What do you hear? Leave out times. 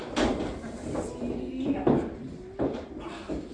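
Wrestlers' bodies and feet hitting the ring canvas in repeated thuds and slams.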